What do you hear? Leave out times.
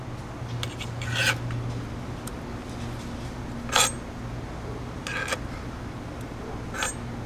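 Metal clinks and scraping as a screwdriver turns a stainless-steel turnbuckle to tension a wire-rope limb riser.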